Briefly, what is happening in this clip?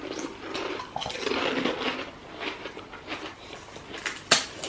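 Eating pani puri: scattered clicks and clinks of spoons against ceramic bowls and plates, with crisp puri shells being cracked open and chewing and slurping.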